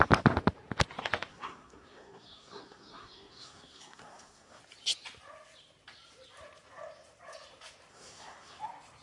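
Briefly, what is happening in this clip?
Dogs play-wrestling on a tile floor: faint scuffling.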